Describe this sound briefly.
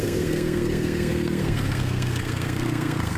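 Motorcycle engines running and revving over rough ground in a series of short cut-together clips, the pitch rising and falling with the throttle and jumping at each cut.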